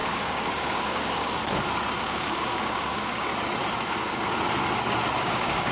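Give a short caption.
DT466 inline-six diesel of a 2000 International 4900 truck idling steadily.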